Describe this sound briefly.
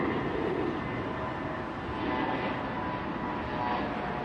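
Embraer E175 regional jet's two turbofan engines at climb power just after takeoff.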